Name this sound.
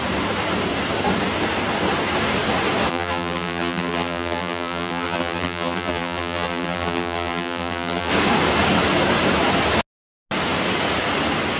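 hiss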